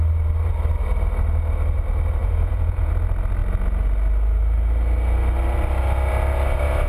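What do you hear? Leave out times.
BMW R1200RT's boxer-twin engine under way on the motorcycle. Its pitch rises and falls as the rider accelerates and eases off through the bends, over a steady low rumble.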